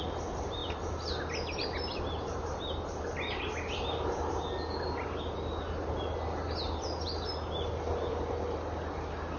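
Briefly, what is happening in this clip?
Small birds chirping over and over, many short calls, above a steady low hum.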